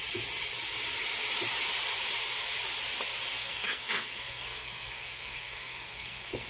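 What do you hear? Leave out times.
Pork pieces with ginger and onion sizzling in a stainless steel pot while a wooden spoon stirs them, with scattered clicks of the spoon against the pot.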